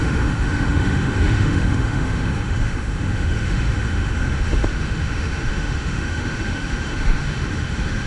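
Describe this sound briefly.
Dirt bike engine running under steady throttle while riding on a gravel road, its note rising slightly.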